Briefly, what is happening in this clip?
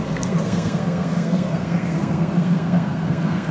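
JCB backhoe loader's diesel engine running steadily under load while the backhoe digs a trench.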